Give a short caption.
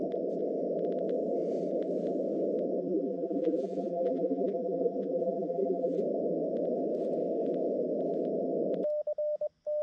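Xiegu G90 transceiver's CW sidetone: a single mid-pitched beep keyed on and off in hand-sent Morse code as a CQ is called.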